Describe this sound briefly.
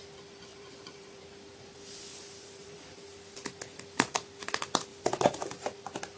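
Slime being handled and mixed by hand: scattered sticky clicks and small pops, busier a few times, over a steady faint hum.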